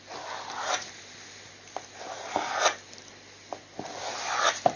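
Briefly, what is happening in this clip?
Kitchen knife slicing a beefsteak fungus (liver mushroom) into strips on a plastic tray: irregular short rasping cuts through the soft flesh and light taps of the blade on the plastic.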